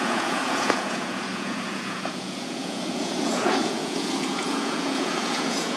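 Steady outdoor background noise, with a couple of faint clicks.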